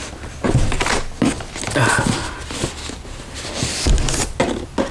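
A cardboard product box being opened and handled: rustling and scraping with scattered clicks and knocks, and a dull thump about two-thirds of the way in.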